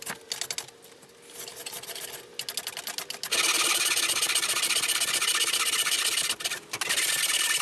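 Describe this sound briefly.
Hand woodworking: quick, repeated strokes of an edged tool shaving and scraping wood, coming in several separate stretches.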